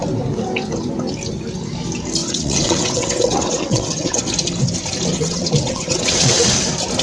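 Fluid draining from the vehicle's underside during an oil change, trickling and splashing into a catch container. The trickle swells louder near the end, with a few light clicks of a tool.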